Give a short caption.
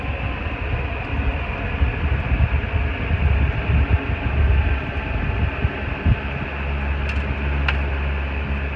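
Steady whir of an electric blower blowing air into a frosted freezer to melt the ice, with uneven gusts buffeting the microphone and a few faint clicks.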